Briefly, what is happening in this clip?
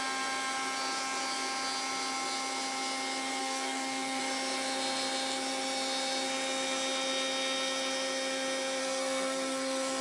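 Router in a router table running steadily at speed with a high, even whine as a bearing-guided flush-trim bit trims a plywood table-saw insert blank to the shape of the original insert taped on top.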